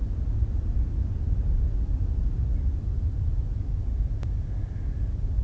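Wind buffeting the microphone in open country: a low, uneven rumble with a faint hiss above it, and a single faint click about four seconds in.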